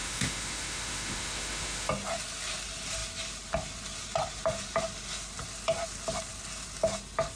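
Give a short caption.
Chicken pieces sizzling in a nonstick wok while a wooden spoon stirs them, scraping and knocking against the pan in a run of sharp clicks, some with a short ringing note.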